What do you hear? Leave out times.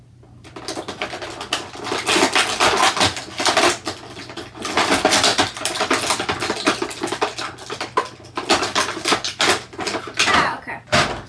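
Action-figure packaging being opened by hand: a clear plastic bag crinkling, cardboard rustling, and many sharp clicks and taps of plastic.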